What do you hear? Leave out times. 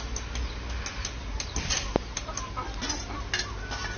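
Domestic chickens clucking close by, with scattered light clicks and taps over a low steady rumble.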